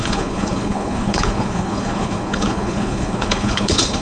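Scattered clicks of a computer mouse and keyboard, one at a time, with a louder click about one and a half seconds in and another just before the end, over a faint steady electrical hum.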